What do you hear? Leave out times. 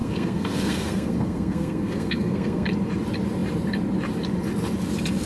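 A fork stirring, scraping and tapping in a paper cup of cut fruit, and chewing, faint over a steady low hum inside a car.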